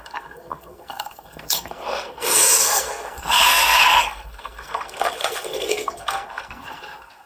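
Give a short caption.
A man breathing hard through his mouth, with sharp hissing breaths and gasps from a burning mouth after extremely hot chicken tenders, broken by a few sharp clicks.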